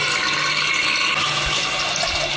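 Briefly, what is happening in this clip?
A few separate knocks and clunks.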